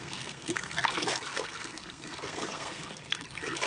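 Water trickling and lapping along the side of an inflatable canoe as it moves through the water, with a couple of light splashes.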